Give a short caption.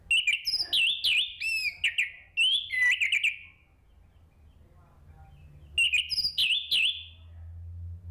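Orange-headed thrush singing in four loud phrases of rapid, varied notes with quick sliding pitches, separated by short pauses.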